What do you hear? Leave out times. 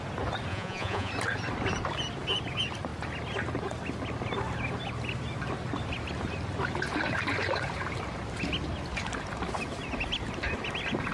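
Ducklings peeping as they swim and dabble in a steel bowl of water, with small splashes and short clicks scattered throughout and a few louder bursts.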